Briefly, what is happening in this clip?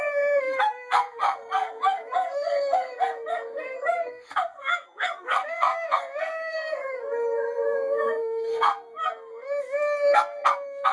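Boston terrier mix dog howling at length, a long wavering howl with rapid pulsing yips in it, breaking off briefly a few times before starting again.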